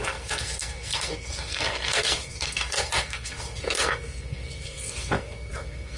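Small handling noises from measuring out mica powder: scattered light clicks, taps and rustles of containers, packaging and a scoop, a handful of separate sharper ones spread through.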